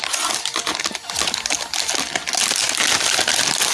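Clear plastic packaging bag crinkling as the bagged e-bike throttle is handled and lifted out of the box, with rapid irregular crackles that grow louder past the halfway point.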